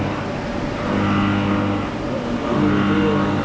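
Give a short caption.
Jyoti RDX 20 CNC vertical machining center milling under flood coolant.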